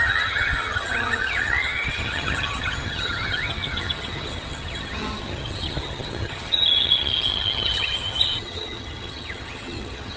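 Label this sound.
birds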